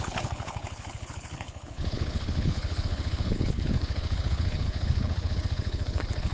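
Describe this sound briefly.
Motorcycle engine running as the bike rides over rough ground.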